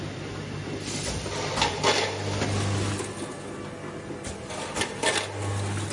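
Vibratory bowl feeders of a furniture-screw counting and packing machine running: a steady low mains hum that swells twice, under a continuous rattle of small parts shaking along the bowl tracks. Irregular sharp clatters come through as parts drop through the chutes.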